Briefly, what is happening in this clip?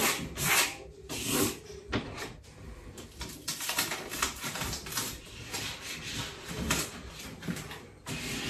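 Rustling of sticker backing paper and hands rubbing vinyl wall stickers flat onto a painted wall, in short, irregular strokes.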